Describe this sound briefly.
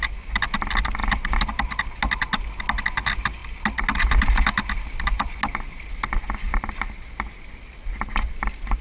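Mountain bike rattling and clattering as it rides over a bumpy, leaf-strewn dirt trail, with dense irregular knocks and a constant low wind rumble on the mounted camera's microphone.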